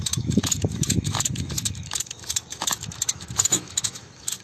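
Ratchet wire tightener being worked on a tomato trellis wire: quick, irregular metallic clicks and clinks from the ratchet and wire. A low rumble runs under them for the first two seconds.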